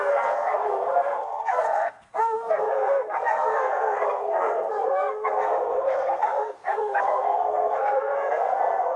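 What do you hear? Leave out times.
Hounds baying and howling at a cornered big cat, loud and almost without pause, the calls wavering in pitch and broken only by a few short gaps.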